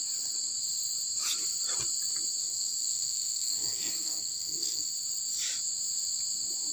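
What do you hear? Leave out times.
Steady, unbroken high-pitched insect chorus, several pitches held together.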